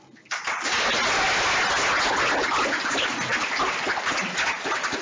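Spectators clapping loudly at the end of a grappling round, setting in about half a second in.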